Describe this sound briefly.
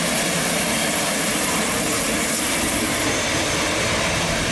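A Cessna Citation XLS's twin Pratt & Whitney Canada PW545B turbofans run with a steady loud rush and high whine.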